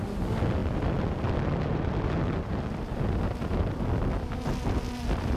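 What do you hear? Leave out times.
DJI Phantom 2 quadcopter's motors and propellers whirring, heard from the drone's own camera, with wind buffeting the microphone. The pitch of the hum wavers as the drone manoeuvres.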